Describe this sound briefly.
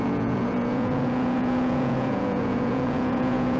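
2014 Yamaha Viking side-by-side running steadily under way on Camso X4S snow tracks, its engine note shifting up and down a little with the throttle.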